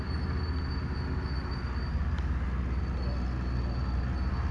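Steady low rumble of outdoor background noise, with a faint thin high whine that drops out and comes back.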